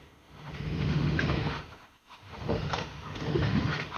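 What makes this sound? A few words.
water sloshing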